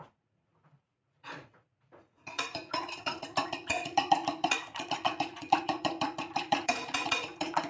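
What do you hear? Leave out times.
A metal fork beating an egg in an enamelled steel bowl, the tines clicking rapidly against the bowl with two brief pauses.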